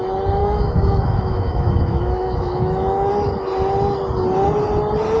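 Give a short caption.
Electric pit bike's ETM-kit hub motor whining while riding, its pitch drifting up and down with the throttle.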